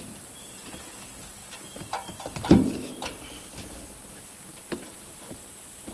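Scattered knocks and thumps from a 4-inch PVC pipe being pushed and struck by hand into a tight Uniseal rubber adapter in a plastic tank wall, the loudest about two seconds in. The pipe is too tight in the seal to go in.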